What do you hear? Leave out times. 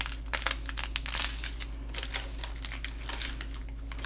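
Plastic bags crinkling and rustling as small plastic baggies of diamond-painting drills are handled and shuffled, a steady stream of irregular crackles.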